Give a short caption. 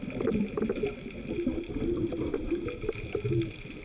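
Underwater sound picked up by a camera in a waterproof housing.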